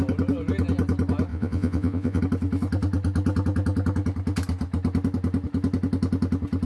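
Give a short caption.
Yamaha Exciter 150's single-cylinder four-stroke engine idling loud with a fast, choppy exhaust beat through a homemade soda-can exhaust.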